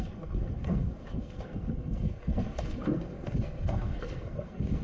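Wind buffeting the microphone and water slapping against the hull of a small fishing boat, with irregular small knocks.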